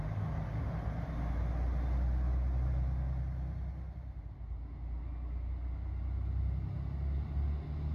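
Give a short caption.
JR Shikoku 2000 series diesel railcar running.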